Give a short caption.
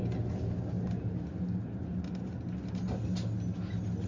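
Steady low hum of a moving road vehicle, engine and road noise while driving.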